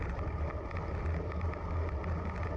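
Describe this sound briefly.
Steady wind rush buffeting the microphone of a bicycle-mounted action camera, heaviest in the low end, as the road bike rides at speed on an asphalt road.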